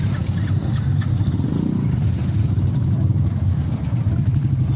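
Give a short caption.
Several motorcycle engines running steadily at low speed as the bikes ride slowly past, with people's voices over them.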